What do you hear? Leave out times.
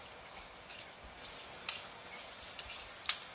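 Soft rubber inner shell of a two-part phone case being pressed into its hard outer frame by hand: faint rubbing and scraping with scattered small clicks and snaps.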